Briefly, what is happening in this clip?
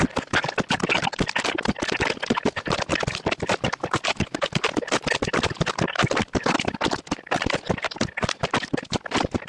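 Rapid, continuous clatter of cut firewood chunks knocking together as they are tossed off the bucking table into a wooden-sided trailer.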